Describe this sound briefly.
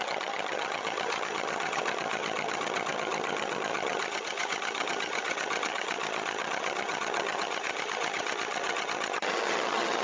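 Narrowboat diesel engine running with a steady, rapid beat.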